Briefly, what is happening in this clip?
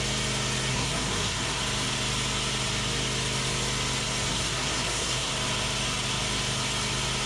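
Sawmill band saw cutting a large teak log on a moving carriage: a steady mechanical hum with the hiss of the blade through the wood.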